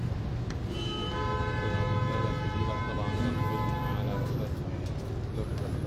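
A vehicle horn sounding one long, steady honk of about three and a half seconds, starting about a second in, over a constant low street hum.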